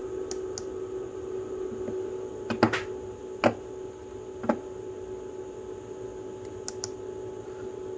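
A computer mouse clicking about nine times, several of them quick double-clicks, over a faint steady electrical hum.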